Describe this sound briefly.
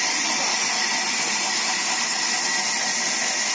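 Sawmill band saw running steadily: a constant high-pitched hiss with a thin, even whine that does not change.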